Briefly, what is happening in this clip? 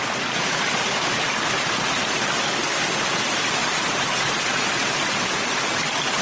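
Small waterfall cascading over rocks into a pool: a steady, unbroken rush of falling and splashing water.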